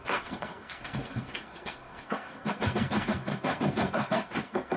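Kitchen knife chopping an onion on a plastic cutting board. A few separate knocks of the blade on the board come first, then a quick, even run of chopping at about five strokes a second from about halfway through.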